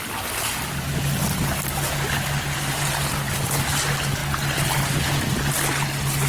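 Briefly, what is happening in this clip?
Wind and small waves lapping at a pebble shore.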